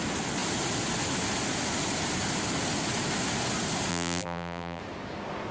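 Niagara Falls water pouring close by: a loud, steady roar. About four and a half seconds in it cuts off abruptly to a softer, duller rushing noise.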